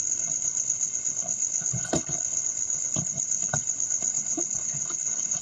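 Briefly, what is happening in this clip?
Steady high-pitched chirring of crickets.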